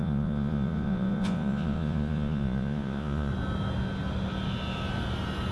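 Freshly started R-404A refrigeration condensing unit running, its compressor and condenser fan motor making a steady hum over a broad machine noise. A single sharp click comes about a second in.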